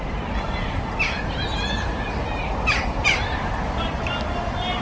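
Birds calling around a pond island: several short, sharp falling calls and some chattering, over a steady low rumble.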